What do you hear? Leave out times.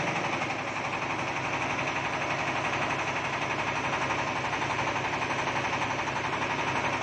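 Diesel engine of a mobile rice mill running steadily with a fast, even diesel clatter.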